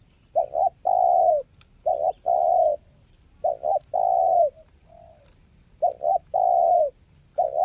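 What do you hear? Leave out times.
Spotted dove (tekukur) cooing steadily, a decoy bird calling to lure wild doves.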